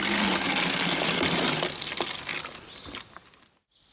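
Creek water squeezed through a pouch water filter and streaming into a plastic bottle, with sharp clicks and crinkles from the plastic. It fades out to silence near the end.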